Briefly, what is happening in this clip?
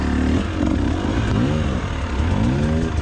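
Two-stroke KTM 300 TBI enduro dirt bike engine being ridden hard, revving up and down over and over.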